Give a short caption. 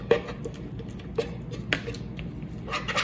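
Metal spoon stirring a cornstarch-and-water mix in a mixing bowl, scraping and clinking against the bowl's sides. A few sharp taps come first.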